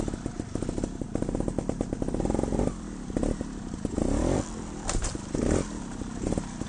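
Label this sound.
motorcycle engine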